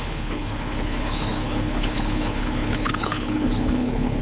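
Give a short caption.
Small skid steer's engine running, heard from the operator's seat, its speed stepping up and down several times as the machine is worked.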